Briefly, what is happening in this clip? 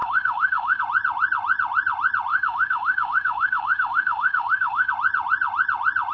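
Fire truck siren in a fast yelp.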